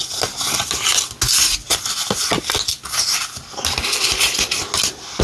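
Oracle cards being dealt onto a wooden table: a string of irregular soft clicks, slides and rustles as cards are put down and pushed into place.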